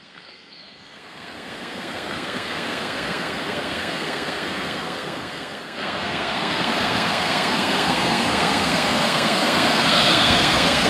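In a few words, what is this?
creek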